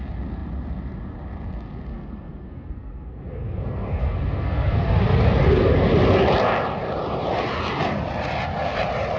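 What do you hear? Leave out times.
Blue Angels F/A-18 Hornet jets at full power on take-off.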